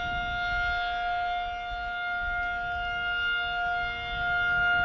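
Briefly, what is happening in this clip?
Federal Signal 2001-SRN rotating outdoor warning siren sounding a steady full-alert tone, one unwavering pitch that swells and eases as the horn turns. Wind buffets the microphone underneath.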